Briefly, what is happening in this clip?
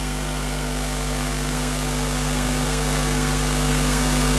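Steady electrical mains hum with a buzz of low overtones over a hiss, slowly growing louder.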